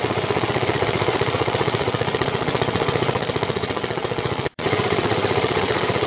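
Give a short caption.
Band sawmill running, its band saw blade cutting through timber: a loud, steady mechanical noise.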